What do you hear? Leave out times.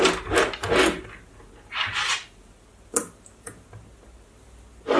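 Mini magnetic balls clicking and rattling against each other as they are pressed into a hexagonal wheel by hand. The clicks come in dense runs for most of the first two-thirds.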